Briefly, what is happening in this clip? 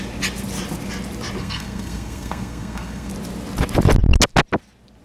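Cavalier King Charles Spaniel puppies scampering on a tile floor, claws clicking.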